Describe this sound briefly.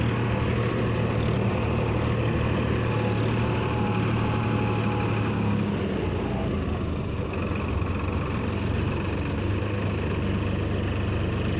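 Swaraj 963 FE tractor's three-cylinder diesel engine running steadily, heard close from the driver's seat.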